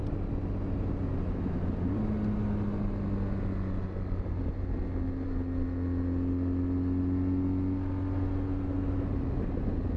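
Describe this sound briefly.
BMW R1200GS motorcycle's boxer-twin engine running under way, its pitch climbing and dropping several times as the throttle is opened and closed, over a steady rushing noise.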